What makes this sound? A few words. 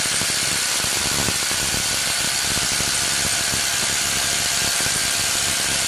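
impact wrench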